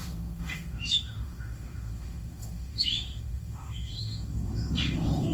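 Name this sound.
bird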